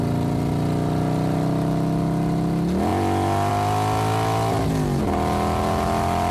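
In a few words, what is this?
motorcycle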